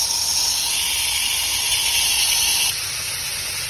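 Water spraying from a garden hose spray nozzle, a steady hiss. About three seconds in it drops suddenly to a quieter, steady spray.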